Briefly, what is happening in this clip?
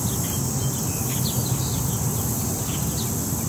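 City park ambience: a steady high-pitched insect chorus, with scattered short bird chirps over a low steady rumble.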